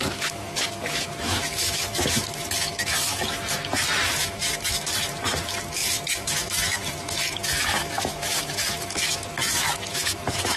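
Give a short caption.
Kitchen scissors snipping apple into chunks over a plastic food container, one sharp snip after another.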